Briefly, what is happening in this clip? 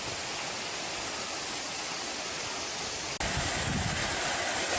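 Steady rushing of Chōon-no-taki waterfall.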